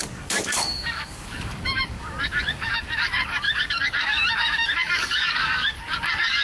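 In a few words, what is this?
goose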